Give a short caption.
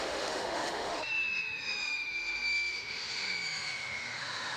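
F-16 fighter jet engine.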